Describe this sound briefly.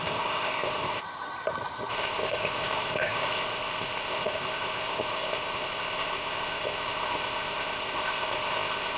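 Steady flowing water of a shallow, rocky mountain stream, with scattered sharp clicks and knocks.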